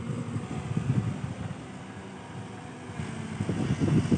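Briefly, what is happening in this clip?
Caterpillar 313D2 GC excavator's diesel engine running as the machine moves and digs.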